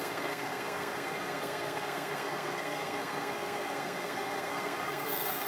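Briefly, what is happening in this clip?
Metal lathe running steadily with a plastic bushing spinning on a gage-pin mandrel.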